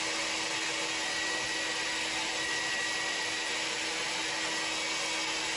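Hair dryer running steadily: a constant rush of air over an even motor hum.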